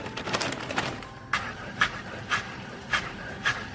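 Chef's knife chopping chives on a wooden cutting board: sharp, even knife strikes, about two a second.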